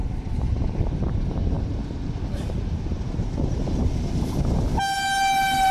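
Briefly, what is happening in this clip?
Two-tone horn of an oncoming Indian Railways diesel locomotive.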